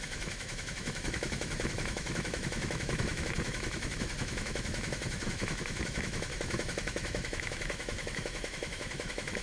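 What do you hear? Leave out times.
Helicopter in flight heard from inside the cabin: a fast, steady chop of the rotor blades over a constant rushing engine and air noise.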